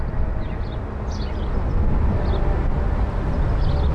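Embraer 145's twin rear-mounted Rolls-Royce AE 3007 turbofans rumbling as the jet climbs away after takeoff, with a few short high chirps over the rumble.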